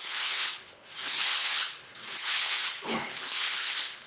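Pea gravel sliding and rattling end to end inside a duct-taped PVC pipe as it is swung side to side, a gritty rush about once a second, four times. The shifting gravel is what loads the swing.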